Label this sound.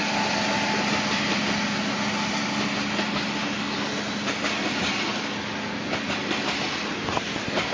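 freight train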